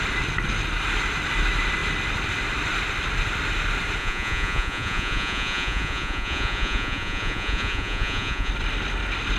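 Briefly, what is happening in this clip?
Motorcycle running at a steady road speed, heard through a bike-mounted action camera with wind rush and a constant low rumble.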